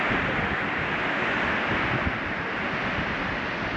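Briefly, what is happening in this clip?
Steady rush of ocean surf breaking over rocks, mixed with wind on the microphone.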